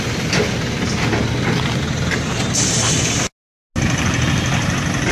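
Mobile crane diesel engines running steadily, with a few short knocks. The sound cuts out for a moment just past halfway, then carries on.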